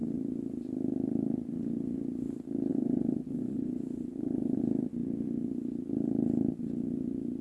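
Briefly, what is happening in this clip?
Three-month-old ginger kitten purring softly while being petted.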